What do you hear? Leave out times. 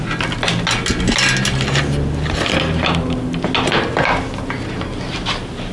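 Metal clicks and chain clinks as a road bike's rear wheel is fitted into the frame, with the chain running over the cassette and the Campagnolo rear derailleur.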